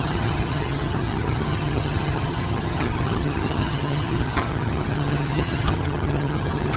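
Toy remote-control car running across the floor: a low steady rumble with scattered light clicks.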